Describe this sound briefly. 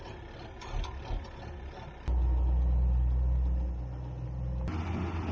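Diesel tractor engine running steadily while pulling a Gehl 2365 mower conditioner through hay.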